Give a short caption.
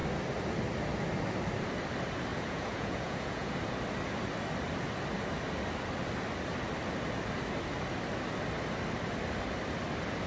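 Mountain stream rushing over and between boulders in small rapids: a steady, even rush of water.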